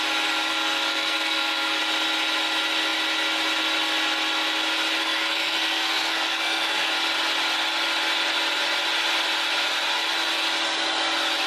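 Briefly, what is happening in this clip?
Güde GADH 200 jointer-thicknesser running at full speed with a steady whine while it planes a board, its two-knife cutter block driven by a 1250-watt motor.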